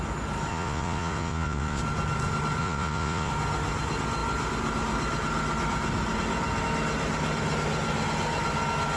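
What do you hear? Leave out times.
Heavy diesel truck engine idling steadily: a low hum with a few steady higher tones over it, and a few brief knocks.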